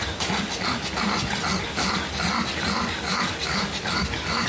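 Newborn pug puppy crying in short, repeated squeaky cries, about two or three a second, starting about half a second in, while it is rubbed dry with paper.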